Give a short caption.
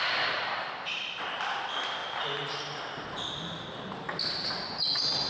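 People talking throughout, over the sharp clicks of a table tennis ball struck by paddles and bouncing on the table during rallies.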